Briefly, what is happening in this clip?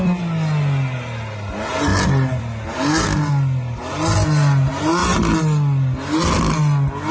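BMW M4's twin-turbo inline-six, on a stage 1 tune with a catless downpipe, being blipped over and over while stationary. Each rev rises sharply and falls back, with crackles from the exhaust.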